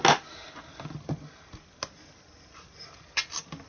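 Clicks and light knocks of a plastic Stamparatus stamping platform and ink pad being handled as the hinged plate is closed to stamp and lifted again. There is a sharp click about a quarter second in, a few soft taps after it, and a quick cluster of clicks near the end.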